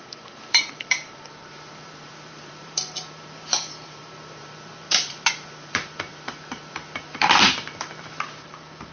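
Hard parts of an airsoft RPG-7 round being handled and fitted together on a workbench: scattered clicks, taps and knocks, with a louder, slightly longer clatter near seven and a half seconds in.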